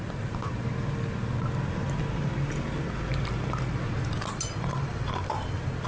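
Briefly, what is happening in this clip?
Close-miked eating: chewing and crisp crunching bites of fried chicken.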